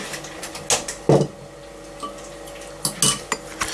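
A handful of separate clinks and knocks of a tea mug and other kitchenware being handled on a counter, the loudest a little over a second in and a few more smaller ones about three seconds in.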